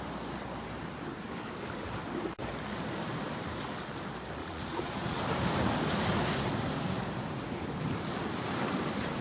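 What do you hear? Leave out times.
Sea waves washing in and breaking over shoreline rocks.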